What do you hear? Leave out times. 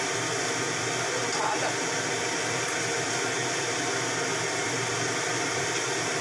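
A steady mechanical hum from kitchen appliances running.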